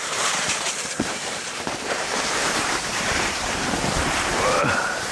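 Wind rushing over the microphone and the hiss of skis sliding over snow during a downhill ski run.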